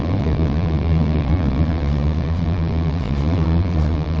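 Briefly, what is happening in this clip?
Seoul electric commuter train running at speed, heard from inside the carriage: a steady low rumble of the wheels and running gear on the track.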